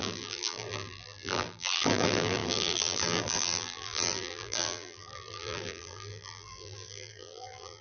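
Beyblade spinning tops whirring in a clear plastic stadium. About two seconds in, a second top is ripped off a string launcher with a loud ratcheting rush. The two tops then clash with several sharp clicks before settling into a quieter, steady spinning whir.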